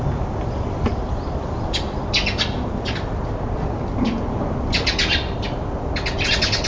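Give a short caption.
Eurasian tree sparrows chirping. Clusters of short, rapid high chirps come in several bursts.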